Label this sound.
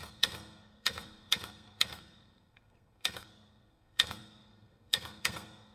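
typewriter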